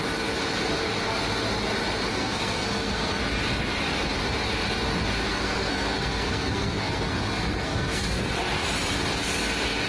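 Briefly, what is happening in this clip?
Steady low rumble and hum of a running mesh-belt heat-treatment furnace line, with a few faint steady tones.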